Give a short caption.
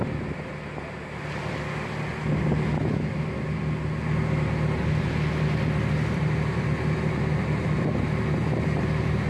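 A boat's engine running steadily with a low hum, with wind on the microphone.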